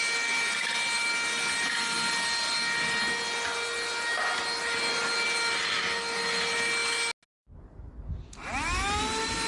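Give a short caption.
Cordless stick vacuum cleaner running with a steady high whine.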